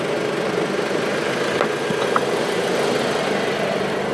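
Jaguar E-Pace SUV's engine running steadily, with one sharp knock a little under two seconds in.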